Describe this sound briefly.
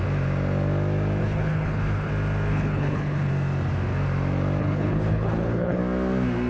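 1999 Suzuki SV650S's V-twin engine running on the move, its pitch rising and falling as the throttle is opened and eased through the bends.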